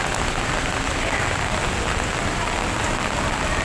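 Steady rainfall: an even hiss of rain on pavement and foliage, with scattered sharp taps of individual drops.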